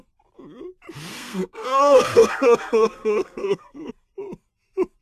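A person's voice making wordless vocal sounds: a breathy rasp about half a second in, then a string of short groan-like cries that bend up and down in pitch.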